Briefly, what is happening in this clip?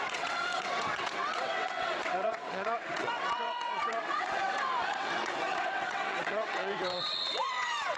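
Wrestling spectators and coaches shouting over one another in a gym, many voices overlapping.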